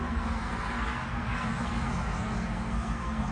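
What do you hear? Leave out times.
Small birds chirping.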